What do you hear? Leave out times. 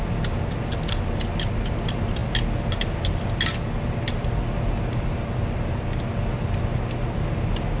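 Small metal pieces of a disentanglement puzzle clicking and clinking against each other as they are turned and worked in the hands, in scattered clusters of light clicks.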